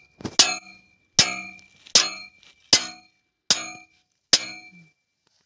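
Hammer striking the iron frame of a bullock-drawn plough, about seven sharp metallic blows, each ringing briefly, driving a replacement ploughshare into place. The blows stop near the end.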